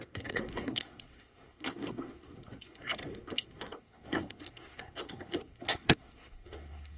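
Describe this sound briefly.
Small metal parts being handled on a CNC machine's aluminium frame: irregular clicks, taps and scrapes from a screwdriver at the stepper motor mount and from a bearing and locking collar being fitted onto the threaded Acme lead screw.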